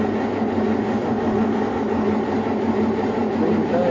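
Grey Ferguson tractor engine running at a steady speed, an even hum with no change in pitch.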